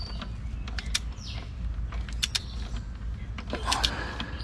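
A long torque wrench, set to about 9 ft-lb, tightening the throttle-body bolts: a few sharp clicks, some in quick pairs, with light creaks and squeaks from the tool.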